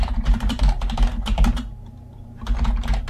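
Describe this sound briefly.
Typing on a computer keyboard: quick runs of key clicks.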